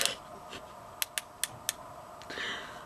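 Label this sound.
clicks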